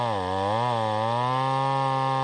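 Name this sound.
chainsaw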